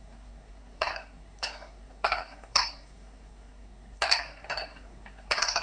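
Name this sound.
muffin tin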